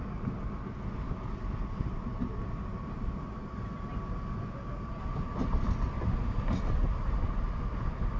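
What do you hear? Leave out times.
Steady low rumble of a moving car, road and wind noise heard from inside the cabin.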